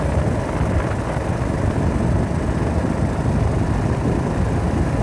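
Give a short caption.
Four-stroke engine of a home-built motorized bicycle chopper running steadily under way through its fibreglass-packed muffler, mixed with wind rushing over the handlebar camera.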